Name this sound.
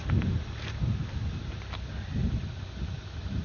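tire air hiss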